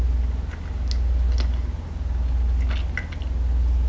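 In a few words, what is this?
low throb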